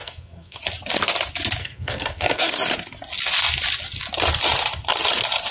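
A shiny pink plastic packet crinkling and tearing as it is handled and pulled open by hand, in irregular bursts with short pauses between them.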